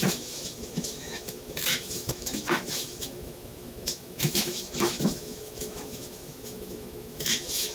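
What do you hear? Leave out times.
Irregular sharp snips of a cutting tool closing on coleus stems, about eight in all, with the leaves rustling as they are handled.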